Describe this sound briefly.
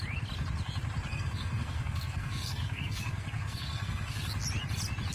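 Many small birds chirping in quick, scattered calls over a steady low rumble.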